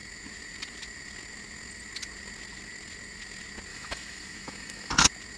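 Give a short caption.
Plum jam boiling in a stainless steel pan, a steady bubbling as it cooks toward its setting point.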